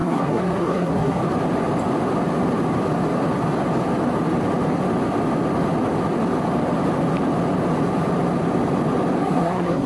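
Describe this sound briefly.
Airbus A320-216 cabin noise at cruise: a steady, even rush of airflow over the fuselage mixed with the drone of its CFM56 engines, unchanging throughout.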